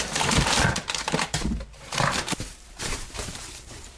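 Frozen vacuum-sealed steak packages being handled: irregular plastic crinkling and rustling, with short knocks as the hard packs bump against each other and the box.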